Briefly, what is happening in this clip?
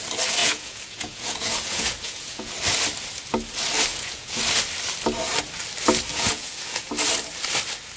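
Drawknife scraping along a freshly felled log, peeling off long strips of bark.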